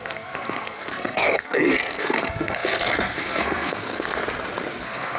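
Ice skate blades scraping and gliding on outdoor natural ice, with two loud short bursts about one and a half seconds in, then a stretch of hissing scrape.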